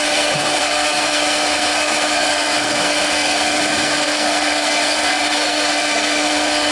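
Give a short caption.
CNC router spindle running at speed while a small end mill cuts thin acrylic sheet: a loud, steady whine over a hiss that does not change.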